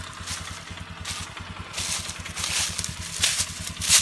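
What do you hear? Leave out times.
Polaris 6x6 ATV engine idling steadily.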